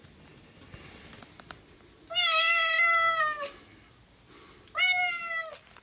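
Domestic cat meowing twice: a long meow lasting over a second, then a shorter one near the end, each dropping in pitch as it ends.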